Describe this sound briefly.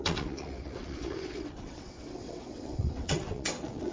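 Many domestic pigeons cooing together in a loft, a steady low chorus of overlapping coos with a few single coos standing out.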